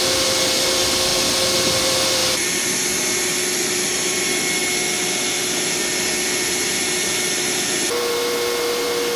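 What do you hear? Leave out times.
Small shop vacuum running steadily, its exhaust air blowing into a large tarp bag to keep it inflated under the car. It makes a continuous rushing hiss with a steady whine, and the sound shifts abruptly several times.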